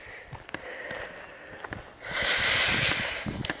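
A person's heavy breath out, starting about two seconds in and lasting just over a second, with faint footsteps on a dry stony track before it.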